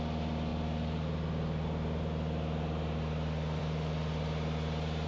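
Small propeller aircraft's piston engine and propeller droning steadily, heard from inside the cabin, with a deep, unchanging hum.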